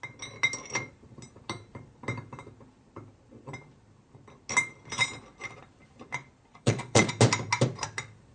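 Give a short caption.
Irregular metal clinks, taps and knocks from a Harley-Davidson Shovelhead rocker box being taken apart by hand: rocker arms, spacers and shims knocked loose and set down on the bench.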